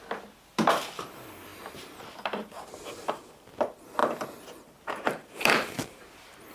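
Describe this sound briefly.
Handling noise as a power cord is plugged in and the grill is handled.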